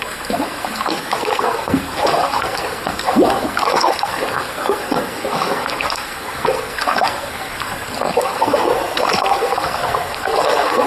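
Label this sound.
water splashing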